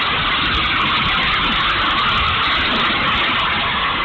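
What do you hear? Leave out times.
E-flite F-16 70mm electric ducted fan jet in flight, heard from on board.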